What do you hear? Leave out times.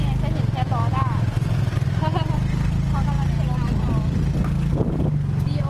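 Small motor scooter engine running steadily as it pulls a passenger sidecar, its pitch stepping up and down with speed, with people talking over it now and then.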